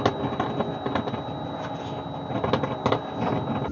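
Ballpoint pen writing on paper: a run of short, irregular scratchy strokes.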